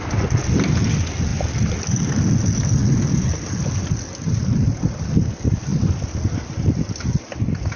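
Wind buffeting the microphone of a rider on a moving bicycle, with the tyres rumbling over a rough road: a steady rushing noise with an uneven low flutter.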